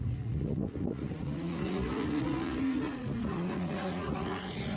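Rally car engine revving hard under acceleration, its pitch climbing for a couple of seconds, dropping sharply about three seconds in, then holding steady.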